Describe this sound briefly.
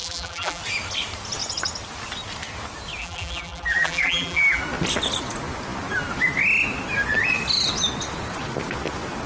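Birds chirping in short, quick phrases that come in several separate bursts, with a few sharp clicks in between.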